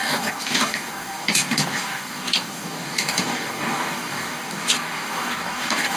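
Lego bricks clicking as they are pressed onto one another: about half a dozen short, sharp snaps at irregular intervals.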